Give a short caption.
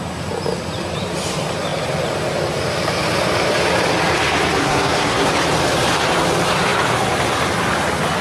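A motor vehicle passing.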